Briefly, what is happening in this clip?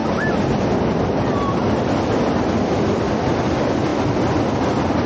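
Steady, loud rushing of a FlowRider sheet-wave machine: water pumped in a thin fast sheet up its sloped ride surface.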